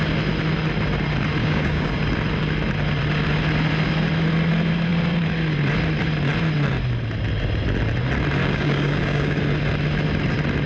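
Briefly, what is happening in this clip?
Race car engine running hard under load.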